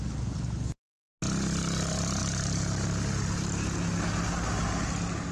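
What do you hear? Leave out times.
Road traffic and people talking in the background.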